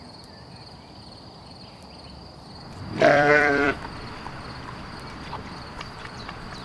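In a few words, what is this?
sheep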